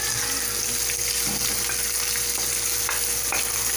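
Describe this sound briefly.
Shredded chicken breast sizzling as it goes into hot oil in a frying pan, while a wooden spoon scrapes it out of a bowl.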